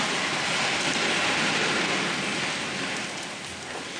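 A church congregation rising to its feet from the pews: a sudden, dense rustle and shuffle of many people standing at once, which slowly dies down.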